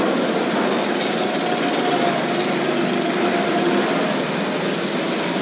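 Go-kart engines running as several karts lap the track, a steady buzzing din with a faint engine pitch that rises and falls as karts go by.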